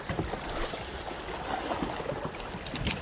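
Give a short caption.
Lake water lapping against a fishing boat's hull, with wind on the microphone and a few light knocks.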